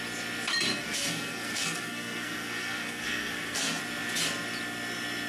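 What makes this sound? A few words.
steam train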